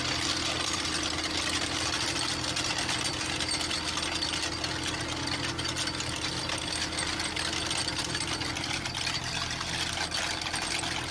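Fendt 314 tractor's four-cylinder diesel running steadily under load, heard through an open cab window, with a continual clinking rattle from a chain-link meadow harrow being dragged over grassland.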